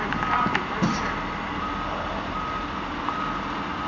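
Truck engine running with a backup alarm's steady tone switching on and off over it, and a brief noise about a second in.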